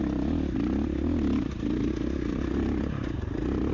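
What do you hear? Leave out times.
KTM 450 four-stroke single-cylinder dirt bike engine running under steady throttle on a rocky trail, with small rises and dips in revs. Loose rocks clatter and scrape under the tyres.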